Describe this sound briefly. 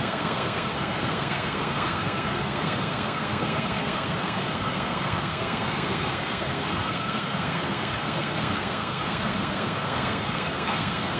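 Paper bag tube forming machine running steadily: a constant mechanical hiss with a faint steady whine, broken by a few sharp knocks.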